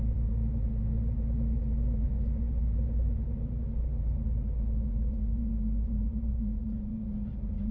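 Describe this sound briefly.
Scania S500 truck's engine running steadily while cruising, heard inside the cab as a constant low drone with a steady hum and road rumble.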